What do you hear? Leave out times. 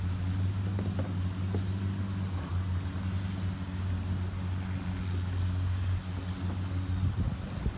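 Boat engine running steadily, a low even hum over water and wind noise.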